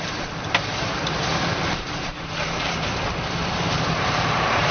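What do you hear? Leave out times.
An engine idling with a low, steady hum, under wind buffeting the microphone.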